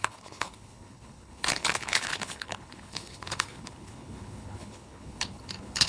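A plastic gashapon capsule clicking open, then a clear plastic bag crinkling as a toy is unwrapped, followed by several sharp clicks of hard plastic being handled.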